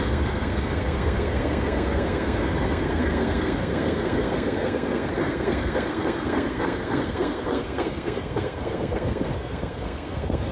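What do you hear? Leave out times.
Freight cars of a passing train rolling on steel wheels over the rails.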